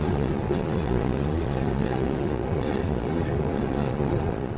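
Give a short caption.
Ome Line electric commuter train running along the track, heard from inside the front cab: a steady running hum with two held tones and a low rumble.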